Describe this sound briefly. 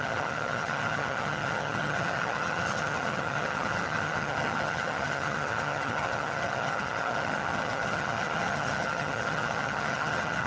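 A PKP Intercity train running at speed, heard from inside the carriage: a steady rolling rumble and hiss of wheels on rail, with a constant high tone held above it.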